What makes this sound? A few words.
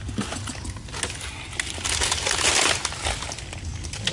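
rustling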